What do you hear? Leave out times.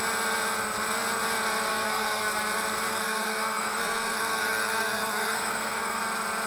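A DJI Phantom quadcopter's motors and propellers whining steadily in flight, heard close up from a camera on the drone itself.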